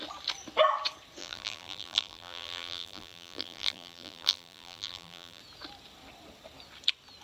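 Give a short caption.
A dog barking in several bursts of quick barks, over close-up chewing and mouth clicks.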